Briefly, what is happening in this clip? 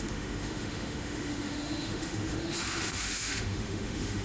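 Steady low hum of store refrigeration.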